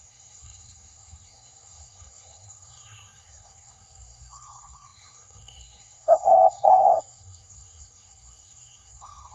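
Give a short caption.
Spotted dove cooing.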